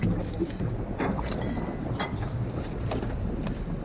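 Steady low wind-and-water rumble around a small fishing boat, with scattered sharp knocks and clicks from a fish being filleted on the boat's cutting board, the strongest about a second in.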